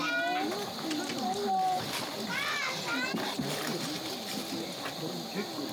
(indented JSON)
{
  "title": "Kadogawa, Miyazaki, Japan - Before Bedtime at a Campsite in Miyazaki",
  "date": "2019-04-22 22:33:00",
  "description": "I don't remember the name of this campsite, but I made this recording while waiting for the embers of our fire to die down and kids to calm down and go to bed.",
  "latitude": "32.48",
  "longitude": "131.51",
  "altitude": "475",
  "timezone": "Asia/Tokyo"
}